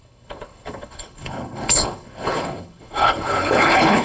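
Steel pieces being handled off-camera: a sharp metallic clink about two seconds in, then a rubbing scrape with a faint metallic ring near the end as plate steel is dragged out.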